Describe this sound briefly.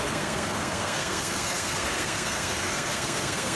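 Shrimp in chili sauce and oil sizzling steadily on a hot iron griddle.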